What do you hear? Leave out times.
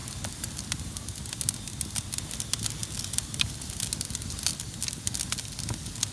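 Open wood campfire crackling, with irregular sharp pops over a faint low rumble of the flames.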